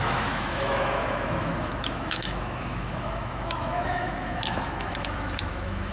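Light metallic clicks and clinks, several scattered short ones, as the metal clamp fixture of a Cummins PT injector leak tester is handled by hand, over a background murmur of faint voices.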